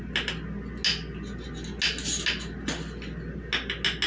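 Metal measuring spoons on a ring clicking and clinking while a teaspoon is dug into baking soda, in a series of scattered short, sharp sounds.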